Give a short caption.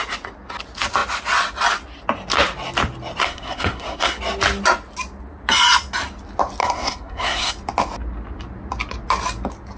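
Irregular knife cuts and scraping on a cutting board during food prep, sharp knocks spaced unevenly with rubbing between them.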